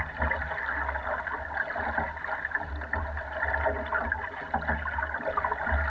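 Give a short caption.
Lake water sloshing and gurgling steadily against the side of a moving wooden boat's hull, heard close to the waterline, over a constant low rumble, with a few faint clicks here and there.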